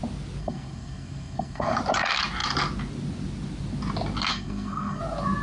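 Handling noise of a Glock 17-style pistol being lifted into aim: scattered small clicks and a cluster of rustling clicks about two seconds in, then one sharp click about four seconds in. Near the end a cat starts meowing, a wavering call.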